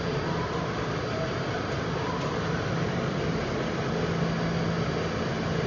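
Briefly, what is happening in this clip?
Subway train heard from inside a moving car: a steady rumble with a low hum that fades and comes back several times.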